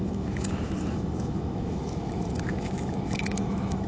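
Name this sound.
fishing lure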